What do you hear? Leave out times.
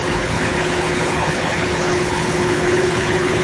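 Steady industrial hum of a paper baler's floor conveyor and a skid-steer loader's engine working the paper pile.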